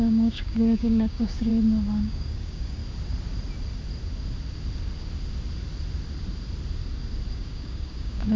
meadow poems, Piramida, Slovenia - red
meadow, spoken words, grass ears, wind, crickets, traffic noise from afar